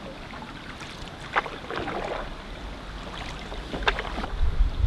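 Water sounds around a canoe, with two short, sharp splash-like sounds, the first about one and a half seconds in and the second about four seconds in. A low rumble of wind on the microphone builds near the end.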